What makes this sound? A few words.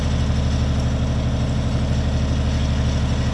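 engine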